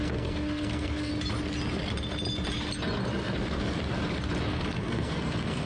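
Bulk waste truck's engine and hydraulics running under load while bulky wooden waste cracks and splinters as it is crushed. A steady whine cuts out about two and a half seconds in.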